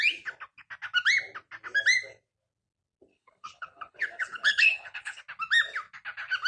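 Cockatiel singing: fast runs of short rising chirps and whistles, in two phrases with a pause of about a second midway.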